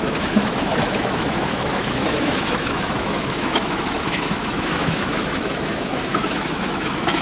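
Tubewell outlet pipe gushing water into a concrete tank: a steady, loud rush of splashing water, with a few brief clicks and knocks near the start and end.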